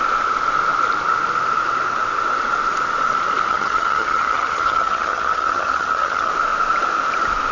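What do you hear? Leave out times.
Brood X periodical cicadas in full chorus: a loud, steady drone held at one high pitch throughout, over the rush of a stream riffle.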